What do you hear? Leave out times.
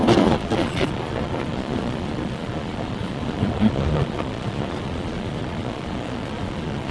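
Beaten egg sizzling in a hot oiled rectangular tamagoyaki pan over a gas burner, a steady crackling hiss.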